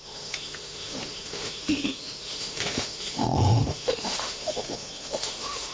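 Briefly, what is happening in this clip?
Mostly near silence.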